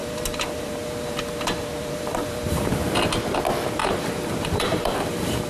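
Irregular light clicks and taps of a screw being handled and started by hand into the plastic front grill of a Can-Am Spyder, over a faint steady hum.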